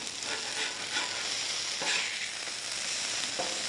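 Quarter-pound beef patties sizzling steadily on a hot Blackstone flat-top griddle, searing for a crust. A metal spatula knocks and scrapes lightly on the steel a few times.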